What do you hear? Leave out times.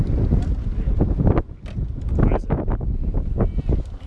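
Wind buffeting the microphone in a steady low rumble, with short indistinct bursts of voice breaking through now and then.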